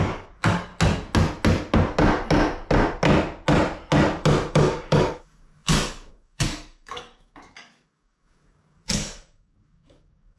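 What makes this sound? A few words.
hammer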